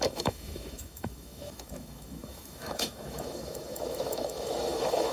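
Light clicks and knocks of a plastic toy horse trailer being handled and pushed over carpet, with one sharp click about two and a half seconds in. A soft rustling noise builds near the end.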